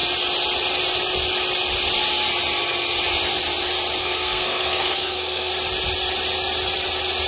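Corded electric saw's motor running at full speed with a steady high whine while making a cut in wood trim. It is drawing a little over 900 watts.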